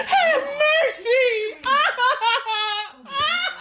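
A high-pitched voice wailing and shrieking in a string of drawn-out cries whose pitch wavers up and down, loud and broken by short gaps.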